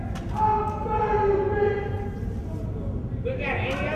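Unintelligible voices that the recogniser could not turn into words, heard through the hall, with a sharp click about a third of a second in.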